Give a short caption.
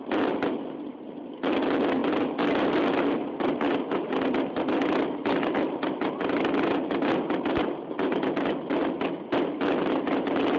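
Fireworks going off: a few separate loud bangs.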